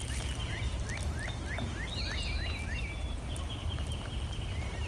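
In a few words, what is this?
bird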